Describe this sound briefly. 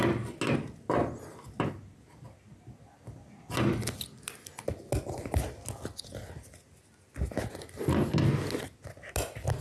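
Small metal construction-kit parts being screwed together and handled: a screwdriver turning small screws into perforated metal strips.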